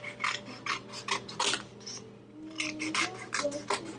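Scissors cutting a sheet of temporary tattoos: a quick run of short, crisp snips in two bursts, with a short pause about two seconds in.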